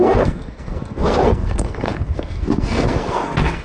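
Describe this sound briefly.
Zippers on a fabric backpack pulled open several times, with rustling and small bumps as hands dig through its compartments.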